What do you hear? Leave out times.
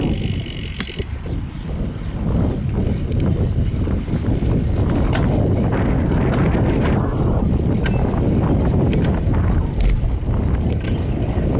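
Wind buffeting the microphone of a riding road cyclist, over a steady rush of tyre and road noise, with scattered small clicks and rattles.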